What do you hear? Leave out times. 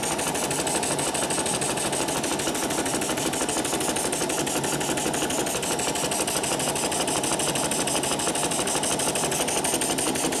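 Small model horizontal steam engine running on live steam, a rapid, even chuffing of exhaust beats over a constant hiss. The hiss is steam escaping from leaks around the steam chest, whose cover bolts have lost most of their threads.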